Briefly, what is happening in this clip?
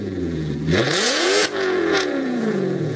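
Maserati GranTurismo's 4.2-litre naturally aspirated V8, revved hard at a standstill through an aftermarket valved exhaust with the valves open.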